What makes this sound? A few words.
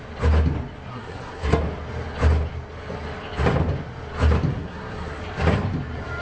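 robot arm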